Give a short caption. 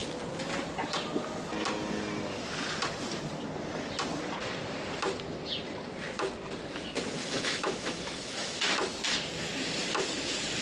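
Grain being scooped from a wheelbarrow with a plastic bucket and poured into metal feed troughs: a scatter of knocks and clanks with short rushes of pouring grain.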